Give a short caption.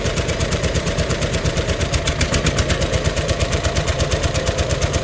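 John Deere 50 tractor's two-cylinder engine running, its exhaust giving the quick, even popping beat of a 'Johnny Popper', as the tractor is driven.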